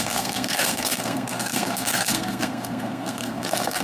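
Foil wrapper of a Pokémon TCG Shining Legends booster pack crinkling and crackling as it is torn open by hand. The crackles come thick and sharp at first, ease off after about two seconds, and return in a short flurry near the end.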